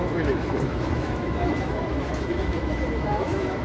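Indistinct chatter of people at a busy fish market over a steady low rumble of outdoor background noise.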